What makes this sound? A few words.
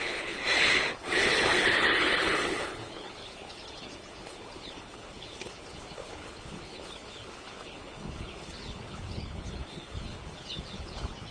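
breath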